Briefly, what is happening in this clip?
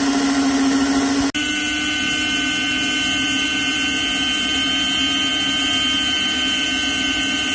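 Electric motors and gearing of model locomotives running on the rollers of a test track, a steady whir of fixed pitch.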